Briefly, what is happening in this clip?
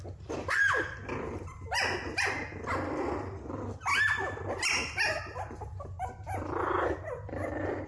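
Young puppies play-fighting.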